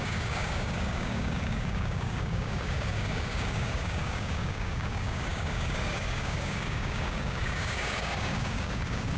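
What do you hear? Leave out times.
Small waves washing onto a sandy beach in a steady wash with gentle surges, under a constant low rumble of wind on the microphone.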